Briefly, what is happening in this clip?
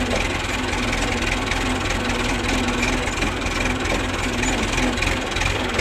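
Tractor diesel engine running steadily while pulling a loaded trailer.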